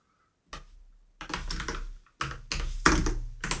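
Typing on a computer keyboard: a single keystroke just under a second in, then a quick run of keystrokes from about one and a half seconds in.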